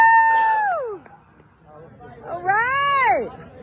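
Two long, high-pitched vocal calls: the first held steady for about a second and then falling away, the second rising and falling in pitch about three seconds in. They sound like a person whooping or calling out "heyyy".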